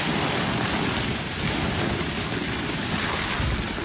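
A steady hissing spray of water hitting a hanging plastic tarp and the ground below it.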